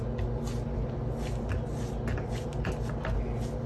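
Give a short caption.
Hands pressing and smoothing shortcake dough flat on a floured wooden cutting board: soft rubbing with faint scattered taps.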